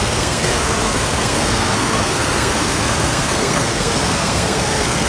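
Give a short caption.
The Rhine Falls, a large, powerful river waterfall: a steady, loud rush of heavy water pouring and crashing over the rocks.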